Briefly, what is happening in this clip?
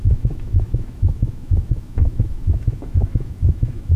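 A fast, irregular heartbeat heard through a stethoscope, low and muffled, racing after a large dose of caffeine and a standing push and vacuum manoeuvre.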